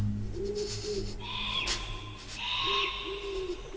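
A bird hooting low, several short arched calls in a row, over a steady low hum that fades out after about three seconds. Two brief higher whistling tones come in around the middle.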